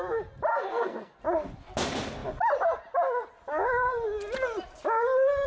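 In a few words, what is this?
dog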